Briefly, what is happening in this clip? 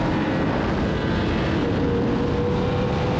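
Superbike engine at racing speed, with heavy wind rush on the onboard microphone.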